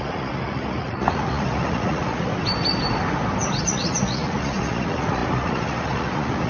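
Steady outdoor background noise, with a few short, high bird chirps about three to four seconds in.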